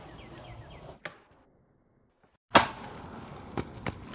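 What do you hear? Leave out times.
Skateboard wheels rolling.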